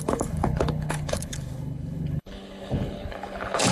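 Plastic sunglasses cracking and snapping under a car tyre, a quick run of sharp cracks over the first second and a half. Near the end comes a loud burst of crunching and crackling as the tyre rolls over plastic toy tiaras.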